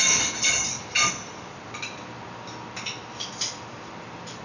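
Metal dish-rack rods clinking and clattering against other metal rack parts on a tabletop, loudest right at the start, with a last clink about a second in. Then faint scattered ticks and scrapes as threaded rod sections are twisted together by hand.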